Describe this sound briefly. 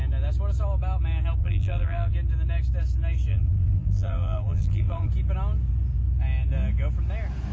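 Steady low engine and road drone inside a turbocharged squarebody pickup's cab.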